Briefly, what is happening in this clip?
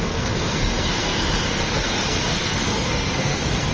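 Moong pakodas deep-frying in a large kadhai of hot oil, a steady loud sizzle over a constant low rumble.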